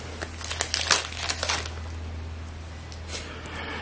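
Foil wrapper of a hockey trading-card pack crinkling and tearing as it is opened, with a cluster of sharp crackles in the first couple of seconds, then softer rustling as the cards are handled.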